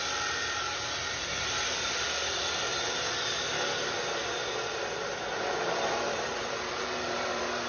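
Laxton LX249 14-inch abrasive cut-off saw grinding through a thick-walled steel pipe. The abrasive disc makes a steady, even grinding noise under load.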